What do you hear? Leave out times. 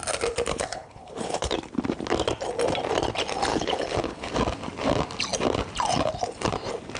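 Ice being bitten and chewed close to the microphone: a dense run of sharp crunching cracks.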